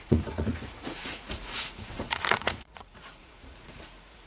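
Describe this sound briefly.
Scattered light taps, ticks and rustles of a dog and a barefoot person moving about on a wooden plank floor.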